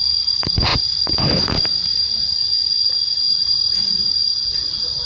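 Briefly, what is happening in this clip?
Steady high-pitched insect chorus.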